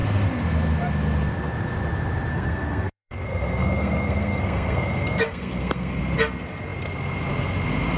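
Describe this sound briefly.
Engine of a bobbed military 2½-ton 'deuce' truck running under load as it works through a mud hole.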